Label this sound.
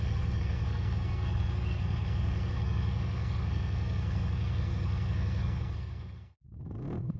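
car engine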